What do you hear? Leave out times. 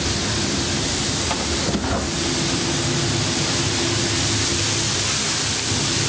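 Smashed beef patties sizzling steadily on a flat-top steel griddle, an even hiss, with a kitchen hum underneath.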